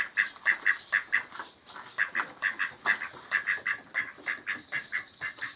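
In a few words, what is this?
duck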